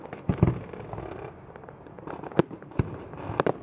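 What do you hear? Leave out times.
Fireworks display.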